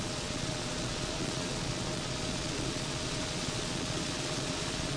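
Steady hiss of background noise with a faint, steady high whine running under it; no distinct event.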